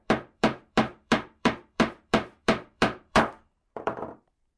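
Small hammer tapping a pin through the blade pivot of a Vauxhall flip key: about eleven quick, even metal-on-metal strikes, roughly three a second, driving the pin home. The strikes stop about three and a half seconds in, followed by a brief light rattle.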